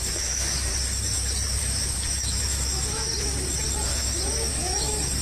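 Crickets and other insects trilling steadily in a grassy field, with fine rapid pulses. From about halfway through, faint repeated calls of other animals or birds join in.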